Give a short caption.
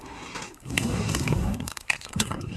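Close-miked gum chewing: rapid wet clicks and smacks of the mouth.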